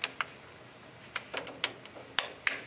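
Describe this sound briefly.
Plastic cover being pushed onto a Rotopoint cabinet, its latches snapping into place: sharp plastic clicks and snaps, some single and some in quick clusters of two to four, spread at irregular intervals.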